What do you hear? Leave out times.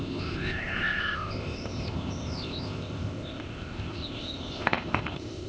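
Low, steady throbbing drone of ship diesel engines from the tugboats and tanker across the water, slowly fading.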